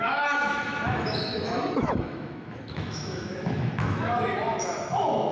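Basketball game in a large gymnasium hall: the ball bouncing, players calling out, and short high squeaks, with a sharp impact about two seconds in.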